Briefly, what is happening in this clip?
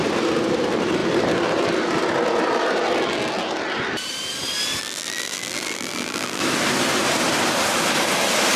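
Military aircraft operating on a ship's flight deck.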